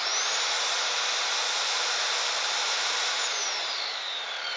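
Corded circular saw spinning free with no load: the motor whine climbs to full speed in the first half second and holds steady, then the trigger is released about three and a half seconds in and the blade winds down with a falling whine.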